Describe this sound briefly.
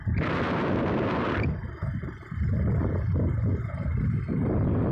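Wind buffeting the microphone while moving along the road.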